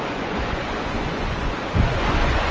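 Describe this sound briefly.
Wind buffeting the microphone in gusts over the rush of shallow river water.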